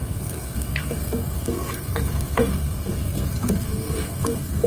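A plastic slotted spoon stirring diced onion and garlic frying in oil in a nonstick pot, the ground achiote just stirred in. Short scrapes and taps against the pan come roughly every half second over a steady low sizzle.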